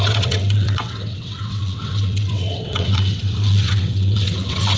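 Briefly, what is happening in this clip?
Hands working dry, crumbly soil and pressing a cut clear plastic container into it: scattered crackling, rustling and small clicks of soil and plastic.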